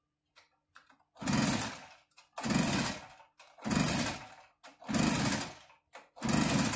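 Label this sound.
recoil starter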